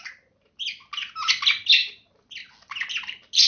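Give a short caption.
Pet budgerigar warbling: an irregular running chatter of chirps and squeaks with short pauses, and sharp clicks mixed in.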